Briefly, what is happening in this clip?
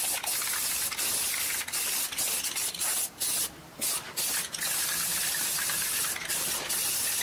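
Aerosol spray paint can hissing in many short sprays with brief gaps between them, as a light green base coat goes on.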